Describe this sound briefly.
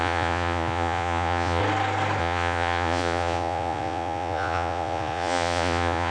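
Royal FX finishing planer (super surfacer) running, a steady low hum with a higher whine as it shaves a board.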